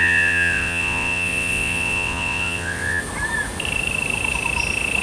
草楠, 桃米里 - bird and Insect sounds
bird and Insect sounds, in the woods
Zoom H2n MS+XY
Puli Township, Nantou County, Taiwan, 5 May, 09:59